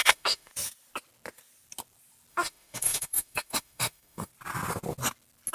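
Mother dog moving and licking on a blanket while whelping: irregular short wet clicks and smacks, with a longer rustle about four and a half seconds in.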